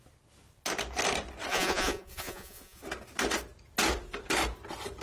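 VHS video cassette recorder loading a tape: a run of sharp mechanical clicks and clunks from its cassette mechanism, starting about half a second in, with a second loud clatter about three and a half seconds in.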